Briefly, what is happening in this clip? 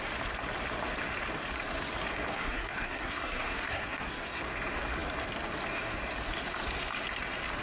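Bike tyres rolling fast over a wet gravel track, with wind rushing over the camera microphone: a steady hiss and low rumble with scattered small clicks of grit.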